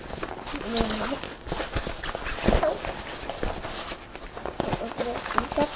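A fabric backpack being handled and opened: soft rustling and a few dull bumps at irregular moments, with quiet murmured speech.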